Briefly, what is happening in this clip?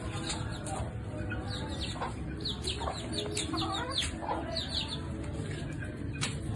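Young gamefowl chickens peeping, many short high chirps that fall in pitch, with some lower clucking among them.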